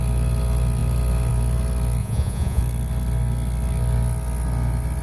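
Copeland scroll compressor of an old Heil heat pump running steadily in heat mode: a loud, constant low hum with a steady whine of overtones above it. It sounds a little rough, which the technician takes to mean the compressor is failing and probably not long for this world.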